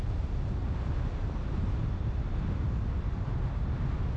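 Steady wind rumble buffeting a hood-mounted GoPro Hero 9's microphone as a 2020 Ford Ranger drives along a gravel road, with the tyres' road noise on gravel underneath.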